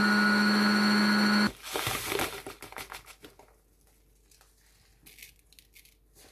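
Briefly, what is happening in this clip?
Electric meat grinder mincing fish fillet.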